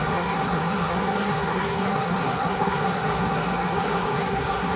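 A steady machine-like hum and whir with several held tones over a soft hiss, unchanging throughout.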